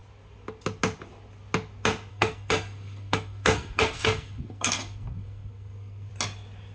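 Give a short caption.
Hammer striking a metal hex key set in a cordless grass trimmer's cutting head, sharp metallic clinks.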